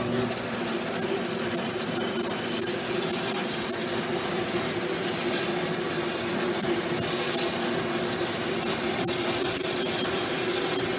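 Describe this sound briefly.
Timbery M100 band sawmill blade running through a log on a very thin pass that takes off mostly bark.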